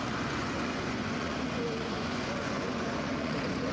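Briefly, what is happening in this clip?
Engines of military vehicles driving slowly past on a dirt track, a steady engine drone with a held tone.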